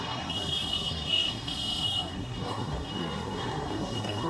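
Many motorcycle engines running at idle in a crowded group, a steady low rumble, with several short horn toots sounding over it.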